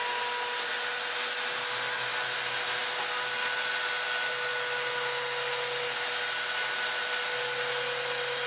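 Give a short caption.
Home-built CNC router running a cut: the spindle and bit make a steady high whine and hiss as they rout along the part outlines in the sheet.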